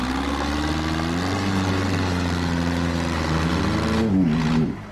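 Small homemade tractor's exposed engine running under load in deep mud, its pitch rising and falling as the throttle is worked. Near the end the engine sound drops off abruptly to a quieter level.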